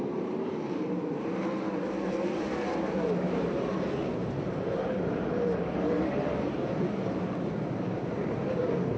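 A pack of sprint car V8 engines racing together, a steady mixed engine note whose pitches rise and fall as the cars run the oval.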